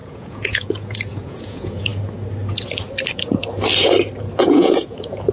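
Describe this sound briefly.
Close-up eating sounds of a person biting and chewing a piece of meat.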